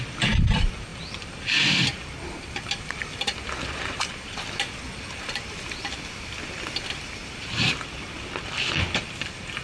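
Scattered light clicks and knocks of terracotta tiles being handled and set into place, with a dull thump under half a second in and a brief scrape about one and a half seconds in.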